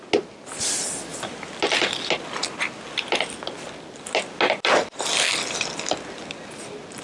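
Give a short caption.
Hands pressing and rubbing over a cotton shirt on the upper back and neck: irregular rustling and crackling with scattered short, sharp clicks.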